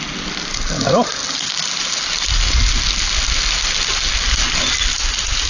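Food sizzling and crackling in a frying pan, with scattered sharp pops over a faint hiss. A low rumble joins in about two seconds in.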